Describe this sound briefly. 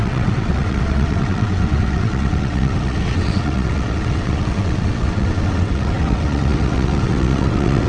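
1987 GMC Sierra pickup's engine idling steadily; the sound starts abruptly a moment in.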